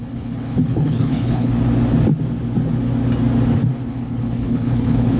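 Steady low machine hum, with a few soft knocks about a half, two and three and a half seconds in as pizza dough is floured and handled.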